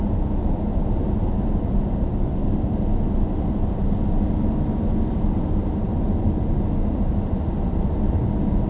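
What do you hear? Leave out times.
Steady low rumble of a car driving, from engine and road noise.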